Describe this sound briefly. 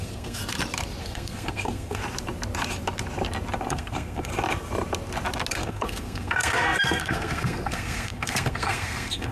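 Handling noise as a camera is repositioned: scattered light clicks, knocks and rustling.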